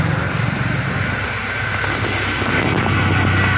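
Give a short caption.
A road vehicle passing by.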